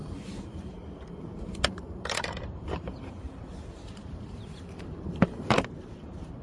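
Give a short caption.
Light plastic clicks and scrapes of an LED replacement headlight bulb being handled and twisted into its headlight housing.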